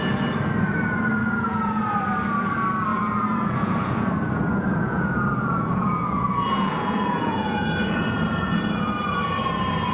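Fire-engine siren wailing in repeated falling sweeps, one every couple of seconds and some overlapping, over a steady low rumble.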